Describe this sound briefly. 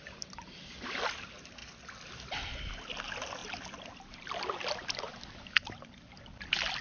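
Hands splashing and sloshing in shallow water, in irregular splashes, with small waves washing in.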